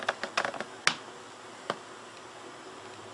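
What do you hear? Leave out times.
Scattered light taps and knocks of a cat batting a plastic slipper about on a hard floor, over a faint steady background.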